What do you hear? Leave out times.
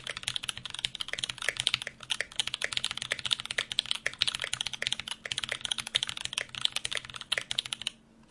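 Typing on a KL-90 mechanical keyboard fitted with lubed and filmed 67g Tangerine linear switches, an aluminum plate and 4mm foam: a fast, steady stream of keystrokes.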